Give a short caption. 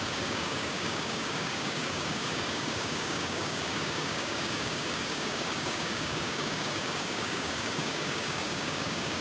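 Waterfall pouring steadily: an even, unbroken sound of falling water that does not change.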